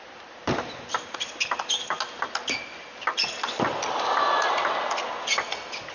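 Table tennis rally: the ball clicking off rackets and the table in quick succession, starting about a second in with a loud serve, one heavy hit near the middle, and a swell of crowd oohing and aahing over the middle of the rally.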